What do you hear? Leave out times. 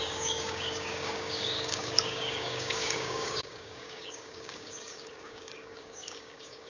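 Birds chirping repeatedly over a steady hum, with light water sloshing as a fine net is worked through a shallow fish tank.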